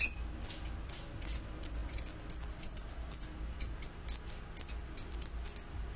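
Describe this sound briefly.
Caged lovebirds chirping.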